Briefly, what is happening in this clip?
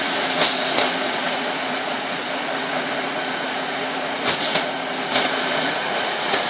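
Fire engines running at a fire scene.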